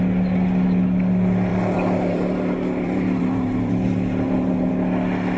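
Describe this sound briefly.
Puma infantry fighting vehicle's 10-cylinder diesel engine running steadily as the tracked vehicle drives over dirt.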